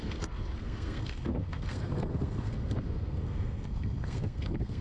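Mountain bike descending a dry dirt trail at speed: heavy wind buffeting on the microphone over a steady tyre rumble, with many short sharp clicks and rattles from the bike over bumps.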